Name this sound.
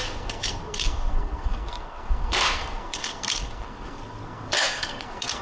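air pistol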